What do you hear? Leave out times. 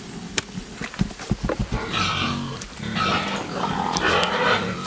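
Pigs squealing and grunting.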